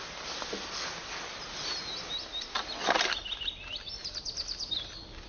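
A small bird chirping in a quick run of high notes over quiet woodland background. About three seconds in there is a single rustle, like a step in dry leaf litter.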